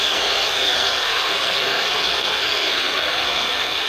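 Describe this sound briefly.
Angle grinder fitted with a chainsaw adapter, its chain freshly tightened, running and sawing through a log, with a steady motor whine under the chain's cutting noise.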